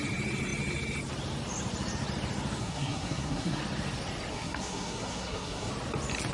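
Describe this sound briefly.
Steady low background rumble.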